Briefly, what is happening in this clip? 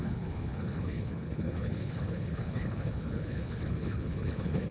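Engine-driven inflator fan running steadily, blowing cold air into a hot air balloon envelope lying on its side: a constant low engine-and-propeller drone with no change in pitch.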